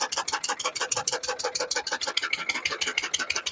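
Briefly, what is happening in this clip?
Single-cylinder Lister-type diesel engine running at a steady speed with an even, rapid exhaust beat as it drives a tractor-mounted rotavator.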